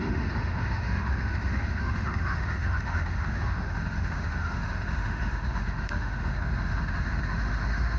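Classic cars, a pickup truck and a dune buggy driving slowly past one after another, their engines running at low speed in a steady low drone. A single sharp click about five and a half seconds in.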